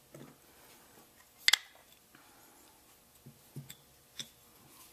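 Handling of a stainless revolver and its wooden grip panels on a towel: one sharp double click a little under two seconds in, then a few lighter taps and clicks.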